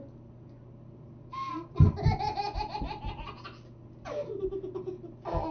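A toddler laughing: quiet at first, then a long run of pulsing giggles from about one and a half seconds in, followed by more bursts of laughter toward the end, one of them sliding down in pitch.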